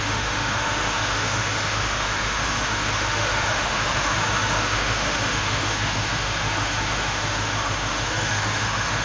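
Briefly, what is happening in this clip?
Ford 289 cubic-inch V8 in a 1965 Mustang idling steadily with the hood open.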